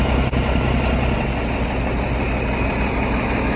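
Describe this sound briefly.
Diesel engine of a semi-tractor running steadily while its raised end-dump trailer unloads crushed concrete.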